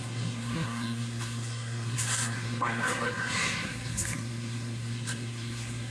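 Small single-cylinder horizontal diesel engine running steadily and driving a concrete pan mixer through V-belts. A short pitched tone sounds about two and a half seconds in.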